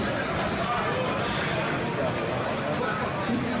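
Steady babble of many voices in a large indoor sports hall, with no one voice standing out.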